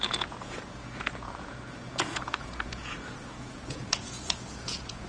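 A fast clicking rattle for about the first half second, then scattered light taps and crinkly rustles as a red cat toy is handled over a sheet of paper.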